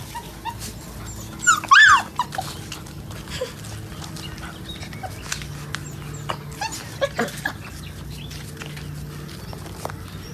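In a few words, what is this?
puppy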